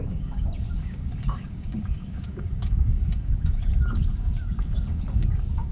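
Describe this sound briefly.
Wind rumbling on the microphone and water slapping against a small aluminium boat's hull, with scattered light clicks and short high chirps throughout.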